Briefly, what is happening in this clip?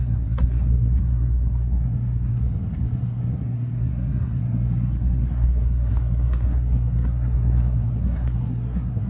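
A large engine running steadily, a low droning hum, with faint scattered clicks over it.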